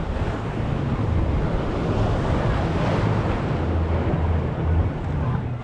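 Water rushing and splashing down a concrete river-style water slide under a rider's inner tube, with wind buffeting the microphone as a low rumble. It fades out near the end.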